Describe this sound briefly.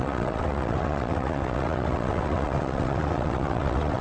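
A steady low engine drone with a faint, steady high whine over it, the even running of harbour machinery or a vessel's engine.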